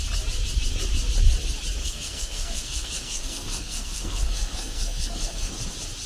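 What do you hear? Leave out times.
A steady, high-pitched chorus of insects, finely pulsing, over a low rumble.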